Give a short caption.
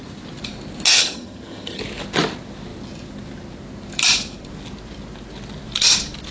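Long thin-bladed trimming scissors snipping small plant stems.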